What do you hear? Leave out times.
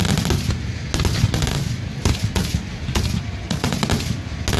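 Aerial fireworks shells bursting in a rapid, continuous finale barrage: dozens of sharp bangs following close on one another over a low rumble.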